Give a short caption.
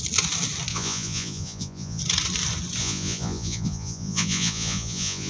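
Crumbly molded blocks of dry sand-cement mix crushed by hand, crunching, with loose sand pouring and trickling down. The crunching comes in several short stretches with brief pauses, with a few sharp little cracks.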